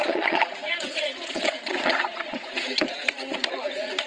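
Water splashing and sloshing in short, repeated strokes as hands wash and knead food in a plastic basin, with voices talking in the background.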